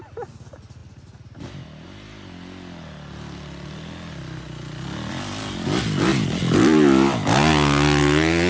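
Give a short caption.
Dirt bike engine revving up and falling back again and again as it is ridden round a dirt track.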